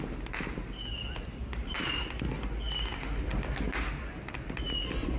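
Fireworks and firecrackers going off: a string of irregular sharp bangs and pops, with a short high chirp repeating about once a second.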